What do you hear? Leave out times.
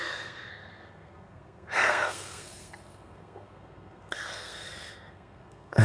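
A man breathing out heavily close to the microphone.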